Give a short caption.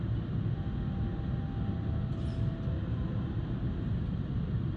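TTC Line 2 subway train running along its tracks, heard from inside the front car: a steady rumble, with several sharp clicks and a few brief, faint squealing tones.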